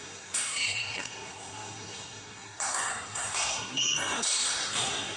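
Table tennis ball struck back and forth in a rally, sharp clicks off the rackets and the table, several with a brief high ring, and a pause of about a second and a half in the middle.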